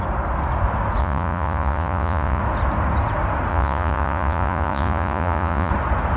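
Outdoor ambience: short, high, falling bird chirps, roughly one or two a second, over a steady low rumble of distant traffic.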